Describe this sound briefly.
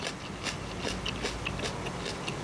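Close-miked chewing and crunching: a person eating spicy Isan young-jackfruit salad by hand.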